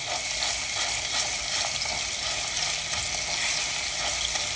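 Olive oil sizzling in a stainless steel pot as tomato and pepper paste fry in it to cook off their raw smell, with a metal spoon stirring and scraping against the pot. The sizzle is a steady hiss with small crackles throughout.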